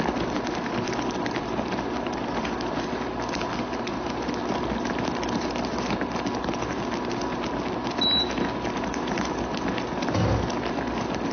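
Thick peach and date jam simmering in a pan: a steady bubbling crackle of many small pops, with a single dull knock about ten and a half seconds in.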